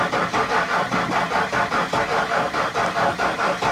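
1999 Ford F-150's starter cranking the engine over in an even rhythm of about four beats a second without it catching, turned by a weak, partly dead battery.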